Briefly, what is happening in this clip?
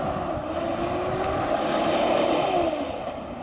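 1980 Toyota FJ43 Land Cruiser's F-series inline-six engine pulling the truck past at low speed. The engine note rises and falls several times as it accelerates and eases off.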